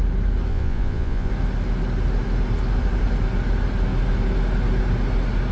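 Steady low rumble inside the cabin of a 2023 Chrysler Pacifica minivan as it reverses into a parallel parking space under its automatic park assist.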